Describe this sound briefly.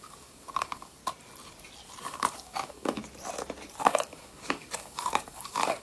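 Someone chewing and biting a block of dry white clay.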